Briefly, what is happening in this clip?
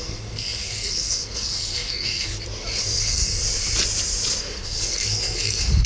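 Kobra Krome 600ml copper chrome aerosol can with a level 1 skinny cap hissing in spray passes, stopping and starting with short breaks between strokes.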